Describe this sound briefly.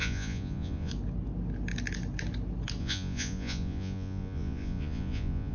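Crab shell being cracked, picked and sucked at while eating: scattered sharp cracks and clicks.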